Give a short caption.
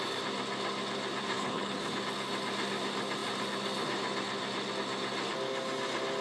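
Metal lathe running while turning aluminium stock, a steady machine hum with several fixed tones.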